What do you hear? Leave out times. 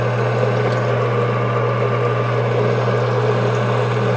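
Sunnen honing machine running with its coolant pump on: a steady low hum, with honing oil pouring from the nozzle and splashing into the tray.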